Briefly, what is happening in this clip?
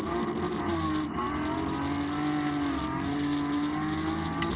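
BMW 328i's straight-six engine heard from inside the cabin, driven hard through a run of bends.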